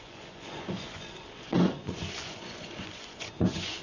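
Hands kneading and squishing stiff cookie dough in a ceramic mixing bowl, with two sharp knocks about two seconds apart, the first louder.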